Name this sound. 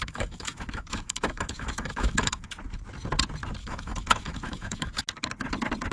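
wrench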